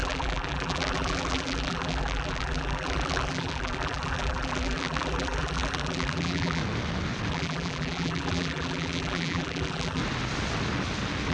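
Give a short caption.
Wind rushing over a helmet-mounted microphone on a moving motorcycle, with the engine running underneath.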